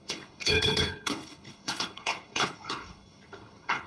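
A spoon scraping paste out of a plastic jug and clinking against a glass bowl of water. There is a loud ringing clink about a second in, then a run of sharp taps and scrapes.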